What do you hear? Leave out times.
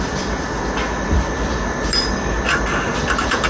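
A thin metal rod tapping and prodding a laser-cut sunburst piece in a thin metal sheet to knock it free.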